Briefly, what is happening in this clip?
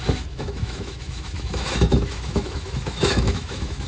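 Wet sanding sponge scrubbing over an epoxy-resin-coated tumbler with abrasive matte paste, dulling the glossy epoxy to a matte finish.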